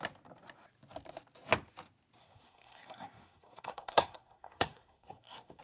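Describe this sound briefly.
Irregular clicks and knocks with rustling in between, as of parts being handled and fitted by hand.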